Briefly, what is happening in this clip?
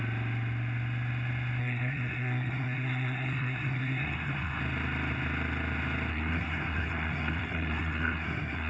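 Off-road trophy truck's engine running steadily as the truck drives at low road speed.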